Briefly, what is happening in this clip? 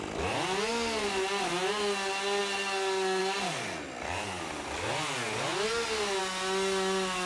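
Two-stroke Husqvarna chainsaw cutting into a tree stump, its engine pitch dipping and rising as the chain bites into the wood.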